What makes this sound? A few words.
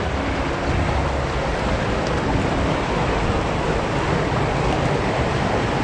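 rushing water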